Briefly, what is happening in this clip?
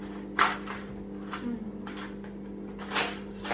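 Off-camera kitchen drawer and cupboard being worked, several sharp knocks and clatters.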